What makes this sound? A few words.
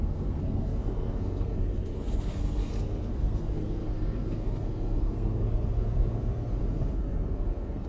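car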